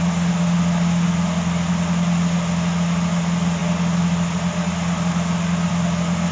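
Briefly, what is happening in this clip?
Steady low machine hum, like an appliance or fan running.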